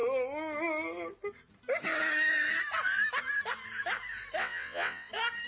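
A person laughing loudly: a long trembling laugh for about a second, then, after a short pause, a fast run of short laughs.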